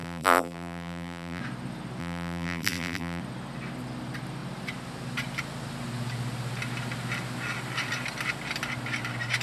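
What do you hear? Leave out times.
Scattered sharp metallic clinks and knocks of hand tools on trailer wheel hardware.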